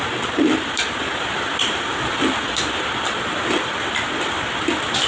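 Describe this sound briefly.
Close-miked chewing and lip-smacking on cooked crab.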